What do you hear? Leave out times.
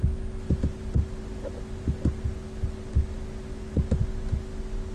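Soft, irregular clicks and thumps of a computer mouse being clicked, over a steady low electrical hum.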